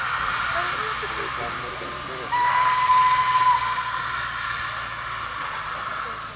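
Steam locomotive hissing steam, with one short, steady steam-whistle blast a little after two seconds in.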